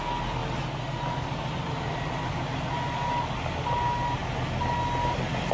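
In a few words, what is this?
dump truck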